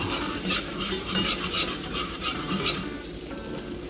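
Wire whisk stirring flour into bubbling melted butter in an enamelled pot to make a roux: the whisk's wires scrape and click against the pot in quick, uneven strokes over a faint sizzle.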